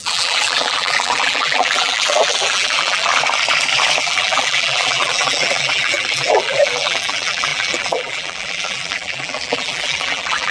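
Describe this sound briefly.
Half-boiled chicken leg pieces frying in hot oil in a clay pan.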